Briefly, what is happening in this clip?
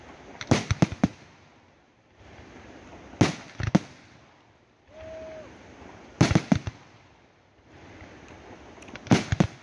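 Aerial firework shells bursting in a steady sequence.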